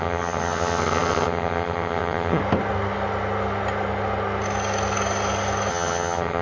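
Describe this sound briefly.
Wood lathe running with a steady hum while a hand turning chisel cuts into a spinning wooden chess-rook blank.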